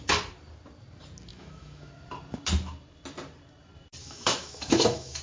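Aluminium pressure cooker clunking against the metal pan support of a gas stove as it is set down and handled: a handful of separate sharp knocks, with a second cluster near the end.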